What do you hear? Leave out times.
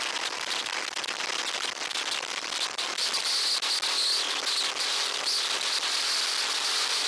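Rental go-kart engine running hard, its pitch rising and falling as the kart accelerates and eases off through corners.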